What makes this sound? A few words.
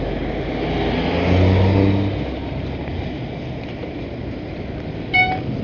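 car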